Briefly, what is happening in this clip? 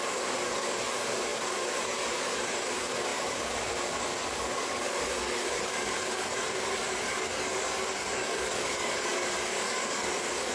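Handheld hair dryer blowing steadily as it dries damp hair.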